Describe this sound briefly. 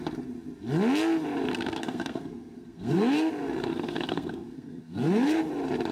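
Porsche 911 (991) 3.8-litre flat-six engines with aftermarket performance exhausts, stationary.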